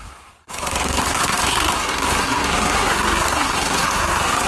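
Sonalika DI 60 tractor's diesel engine running steadily, cutting in suddenly about half a second in after a quiet start.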